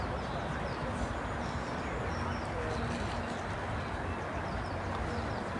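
Outdoor ambience: a steady low noise with faint, high bird chirps scattered throughout.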